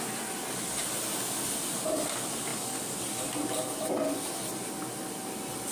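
Canon LBP6000/6030 laser printer running a print job, feeding a sheet with its newly fitted pick-up roller and ejecting it: a steady whir and hiss, with short clicks and paper rustles about one and a half seconds in and again about three and a half seconds in.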